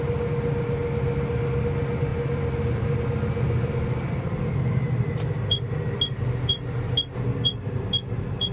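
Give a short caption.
John Deere 7R 310 tractor running at road speed, heard from inside the cab.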